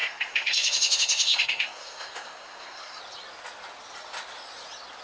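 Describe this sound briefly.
Small birds calling over the steady hiss of light rain.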